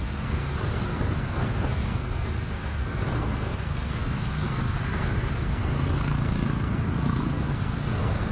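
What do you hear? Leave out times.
Motorcycle running steadily while riding through city traffic, under a continuous rush of road noise with other vehicles around it.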